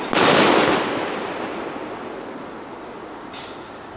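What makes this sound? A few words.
fireworks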